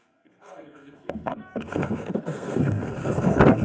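Handling noise on a phone's microphone as the phone is picked up and moved close to the body: a couple of knocks about a second in, then loud rubbing and rustling that builds toward the end.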